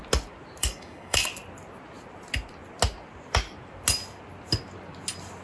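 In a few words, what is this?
knocks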